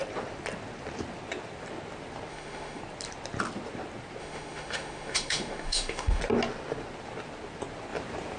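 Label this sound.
chewing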